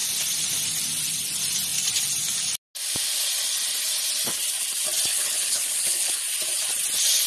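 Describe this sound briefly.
Sliced ridge gourd and green chillies frying in hot oil in a kadai.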